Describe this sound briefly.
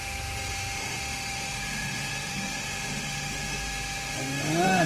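Pen-style rotary tattoo machine running with a steady electric buzzing hum as the needle works ink into skin.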